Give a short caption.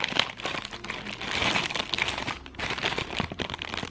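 Clear plastic packaging crinkling and crackling as it is handled and pulled open by hand.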